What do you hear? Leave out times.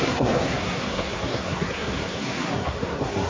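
Small waves breaking and washing up a sandy beach in a steady rush of surf, with wind buffeting the microphone in irregular low rumbles.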